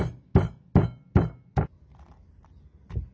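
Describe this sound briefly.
Stone pestle pounding lemongrass and spices in a stone mortar.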